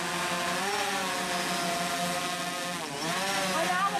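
Small quadcopter drone flying overhead, its propellers giving a steady buzzing whine with many overtones. The pitch swells about a second in and dips sharply about three seconds in as the drone manoeuvres.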